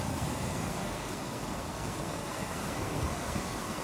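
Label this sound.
ocean surf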